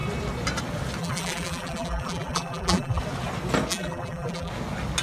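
Long metal ladle knocking and scraping against a large karahi wok as the mutton karahi is stirred: several irregular clanks, some with a short metallic ring, over a steady hiss of frying.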